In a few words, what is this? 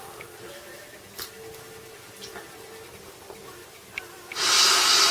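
breath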